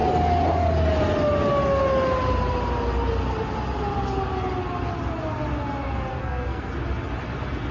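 Japanese police car siren wailing, its pitch falling slowly and growing fainter as the car drives away, over a steady low traffic rumble.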